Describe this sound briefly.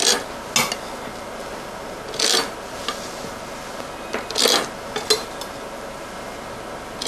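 A knife scraping on a plate as frozen cake balls are prised off one at a time and set on a wire rack: about a dozen short rasps and light knocks, spread out with quiet between.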